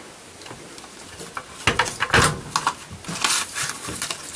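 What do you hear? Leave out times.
Scattered clicks, knocks and short scrapes of plastic and metal parts of a Wiatka washing machine being handled.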